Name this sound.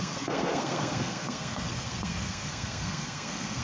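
ambience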